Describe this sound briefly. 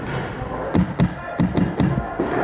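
Paintball markers firing.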